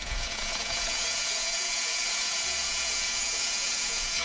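Corded electric drill running steadily as it bores a screw hole through the wall of a flower-pot planter. It starts abruptly and stops near the end.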